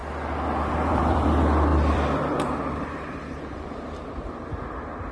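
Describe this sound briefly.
A road vehicle passing close by.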